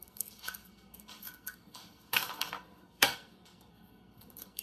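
Eggs being cracked into a mixing bowl: small crackles of breaking shell, with one sharp loud tap a little over three seconds in.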